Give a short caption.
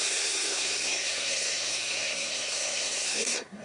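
Long, steady airy hiss of a drag on a sub-ohm vape tank.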